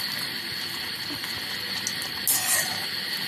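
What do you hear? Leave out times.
Broth simmering in a wok with a steady hiss, and a few sharp clicks of a metal ladle against the wok as noodles are stirred.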